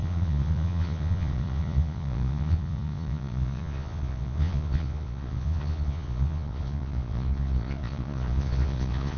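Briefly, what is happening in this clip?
International DT466E diesel engine of an IC CE300 school bus heard from the driver's seat while the bus pulls away and drives on, its pitch rising and falling in steps several times.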